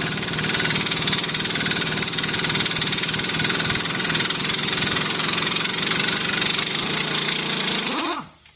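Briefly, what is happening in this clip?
Pneumatic impact wrench hammering on a Nissan Micra's rear hub nut.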